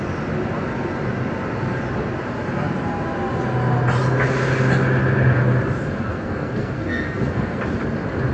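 Stuttgart Stadtbahn light-rail train running, heard from inside the passenger compartment: steady rolling and drive noise. A low motor hum swells for a couple of seconds around the middle, with a few clicks as the wheels run over points and crossings. A few short, faint wheel squeals come near the end.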